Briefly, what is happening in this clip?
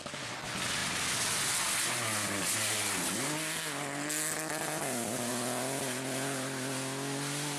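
Peugeot 208 Rally4 rally car's turbocharged three-cylinder engine pulling hard, its pitch climbing and dropping back in steps as it shifts through the gears, over several passes cut together.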